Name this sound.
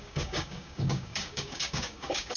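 dog paws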